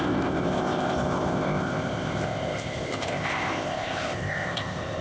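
Nuremberg U-Bahn DT3 train running, heard from inside the car: wheels rumbling on the rails with a steady whine from its electric drive, as it comes out of the tunnel into a station.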